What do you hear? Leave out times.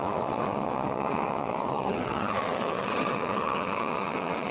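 Propane weed-burner torch burning with a steady rush of flame, charring the ends of log posts.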